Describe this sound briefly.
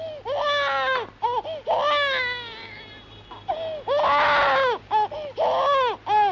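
Baby crying: repeated wailing cries that each slide down in pitch, with short breaks for breath between them.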